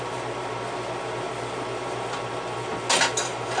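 A figurine's small detachable plastic hat falling and clattering: one sharp click about three seconds in, then a few lighter ticks as it bounces. Before it, only a low steady hum.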